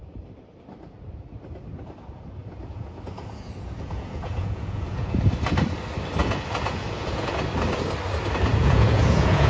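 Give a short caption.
A JR Shikoku 2700 series diesel limited express train passes at speed: engine drone, with wheels clacking over rail joints.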